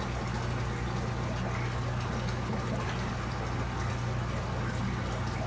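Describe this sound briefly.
Steady low hum of an aquarium air pump, with water bubbling and splashing from the tank's air-driven sponge filters.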